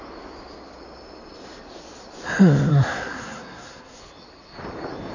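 A man's short wordless vocal sound, falling in pitch, about two and a half seconds in, over faint steady background noise.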